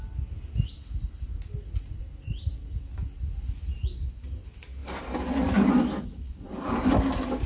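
A few short, rising bird chirps over a steady low rumble, with two loud rushes of noise about five and seven seconds in.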